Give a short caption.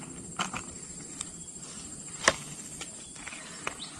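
Outdoor ambience: birds chirping and calling over a steady high-pitched buzz.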